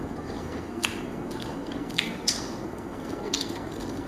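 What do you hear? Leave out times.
Close-up eating sounds of a seafood boil eaten by hand: chewing and lip smacks, with sharp wet clicks scattered through.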